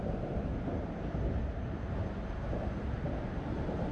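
Steady low rumble of traffic crossing the concrete bridge overhead.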